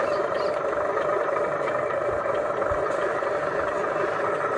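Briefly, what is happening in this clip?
Radio-controlled toy truck driving, its small electric motor and gears giving a steady whine.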